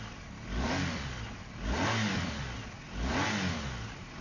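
BMW R1250GS boxer-twin engine revved in four blips about a second apart, each rising in pitch and falling back.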